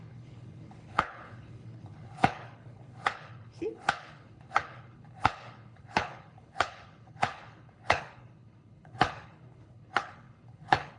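Chef's knife slicing a carrot into thin rounds on a plastic cutting board: a sharp knock of the blade on the board with each stroke, about fourteen strokes in a slow, fairly even rhythm starting about a second in.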